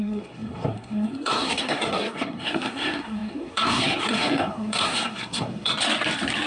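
A metal spatula clattering and scraping against a metal wok while stirring a soy-sauce mixture. The strokes start about one and a half seconds in and come in uneven bursts, with brief ringing from the wok.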